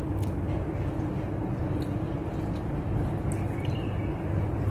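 Steady low hum with a few faint clicks of cooked crab shells being picked apart by hand.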